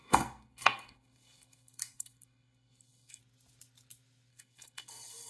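Metal putty tin being opened: two loud scraping clacks of the tin lid about half a second apart, then a few light clicks as the tin is handled. A steady hiss with a faint hum comes in near the end.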